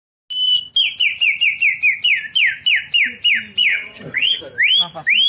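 A boy whistling an imitation of a songbird's call: a quick string of falling whistled notes, about four a second, that slowly lengthen and drop lower, then give way to a few rising notes near the end.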